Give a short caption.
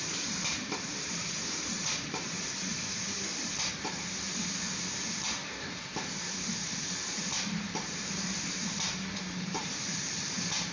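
Automatic spray-painting machine coating a toy gun: a steady hiss of compressed air and paint from its spray gun over a low machine hum.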